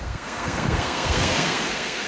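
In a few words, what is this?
ocean waves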